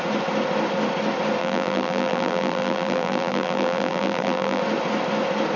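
Cold-set web offset press running at speed: a steady mechanical whir of rollers and paper web with a constant hum.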